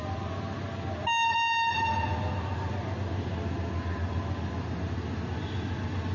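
Pakistan Railways diesel locomotive approaching with a steady low engine rumble that slowly grows louder. About a second in, it sounds one short, loud horn blast.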